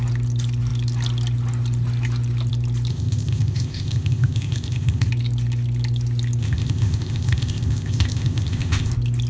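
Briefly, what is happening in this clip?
Pet water fountain running: its small electric pump hums steadily on one low tone, with water trickling over the flower spout.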